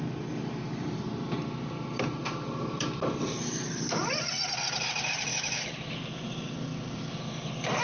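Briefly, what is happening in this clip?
John Deere X300 riding mower's V-twin engine running at a steady low speed, with a few sharp clicks and three short surges that rise in pitch.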